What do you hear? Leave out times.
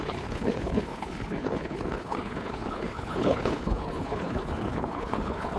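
Cyrusher Ovia fat-tyre electric bike being ridden on a gravel lane. The first part is heard from the roadside.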